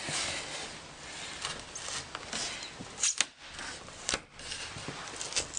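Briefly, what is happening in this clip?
Adhesive-backed tailgate trim strip being peeled away from the paint, with a plastic scraper worked along underneath it: an irregular crackling, tearing and scraping, with a few sharp clicks.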